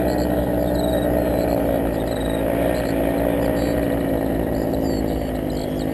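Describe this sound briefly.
Two-seat paramotor trike's engine and propeller droning steadily in flight, its pitch wavering slightly as the throttle changes.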